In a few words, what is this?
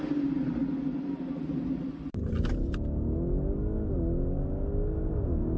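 car engine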